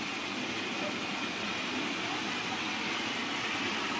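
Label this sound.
spark fountain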